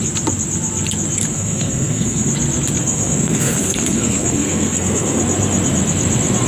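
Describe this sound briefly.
Night insects trilling steadily at a high pitch, with a few faint scattered clicks of cats crunching dry kibble.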